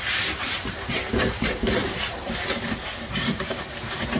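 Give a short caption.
Soft, irregular rustling and rubbing of thin, sheer deco mesh as it is pulled, laid flat and twisted into the ties of a wreath form.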